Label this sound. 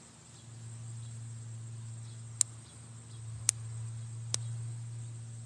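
chicken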